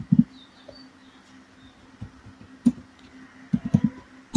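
Computer keyboard keystrokes: a few scattered key clicks, with gaps of up to a couple of seconds between them, over a faint steady hum.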